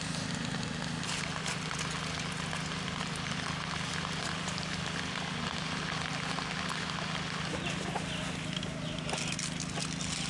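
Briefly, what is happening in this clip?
Wood and charcoal fire crackling under foil-wrapped food on a wire grill rack, with scattered sharp pops over a steady low hum.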